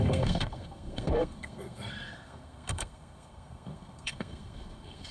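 Movement noise inside a parked car: rustling and shuffling, a heavy thump about a second in, then a few sharp clicks.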